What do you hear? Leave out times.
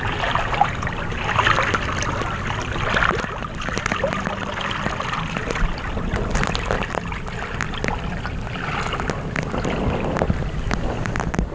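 Water sloshing and splashing around a person wading through the creek while guiding a small boat along by its bow.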